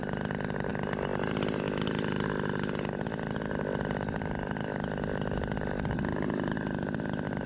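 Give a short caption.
Redbeard-ported Husqvarna T540 XP Mark III top-handle chainsaw running at a steady idle.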